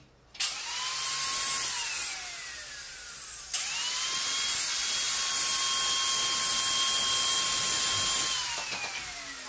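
Handheld electric tile cutter running in two bursts: a short run about half a second in that winds down with falling pitch, then a longer run cutting a piece of tile, its high whine holding steady with a cutting hiss before winding down near the end.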